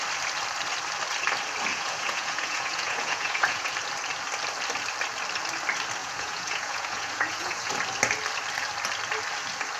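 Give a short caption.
Pieces of goat heart sizzling in hot oil in a cast-iron frying pan, with a steady hiss throughout.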